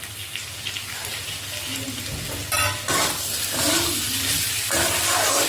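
Spatula stirring and scraping pumpkin, potato and green capsicum pieces through masala in a metal kadhai, over a steady sizzle of frying. A few louder scrapes of the spatula against the pan come about two and a half and four and a half seconds in.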